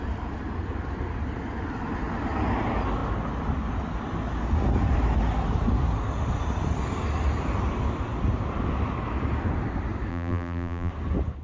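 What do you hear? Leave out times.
Road traffic.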